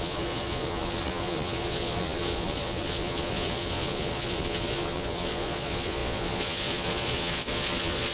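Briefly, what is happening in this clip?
Thick blocks of Japanese beef sizzling steadily on a hot teppanyaki steel griddle as they sear. There are a few sharp clicks of the steel knife and fork against the griddle, over a faint steady hum.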